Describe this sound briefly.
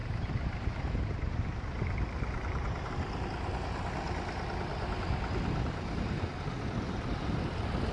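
Vintage tractor engines running as the tractors drive slowly across the field.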